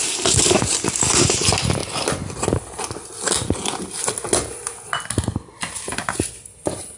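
Handling noise: gloved hands rustling and scraping against a cardboard product box and the plastic head of a Spider Wrap security device, with irregular small clicks and scuffs that die away near the end.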